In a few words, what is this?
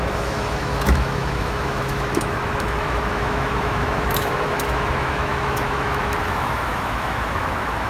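hand tools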